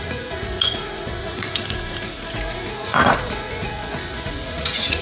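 A metal spoon clinking and scraping against a small glass jar of jam. There is a sharp click about half a second in, and the loudest knock, with a brief ring, about halfway through as the glass jar is set down on the stone countertop.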